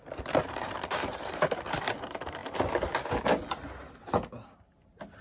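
Stiff clear plastic blister packaging of a trading-card box crackling and clicking as hands pry it open: a run of sharp cracks over crinkly rustling, going quiet for a moment near the end.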